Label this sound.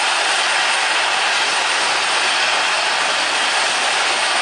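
aircraft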